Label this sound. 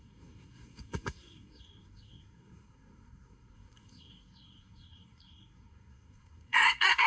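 rooster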